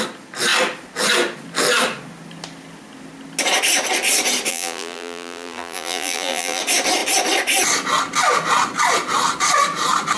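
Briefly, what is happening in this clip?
Iwasaki hand file rasping across a small hard red part.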